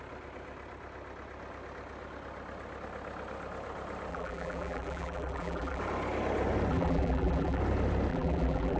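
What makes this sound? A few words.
skid steer engine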